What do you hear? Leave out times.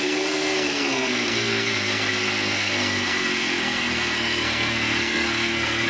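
Yamaha YXZ1000R's three-cylinder engine, fitted with a freshly installed Packard supercharger, running just after starting.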